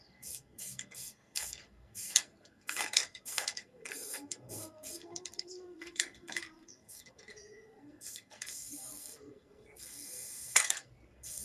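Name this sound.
spray can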